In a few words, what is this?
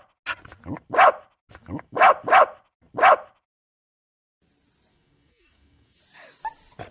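dog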